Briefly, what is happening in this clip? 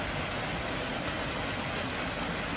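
A steady low rumbling background noise at an even level.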